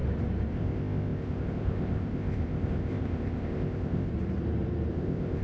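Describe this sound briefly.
Scania K280UB bus's 9.3-litre five-cylinder DC9 diesel engine running under way, a steady drone over low road and body rumble.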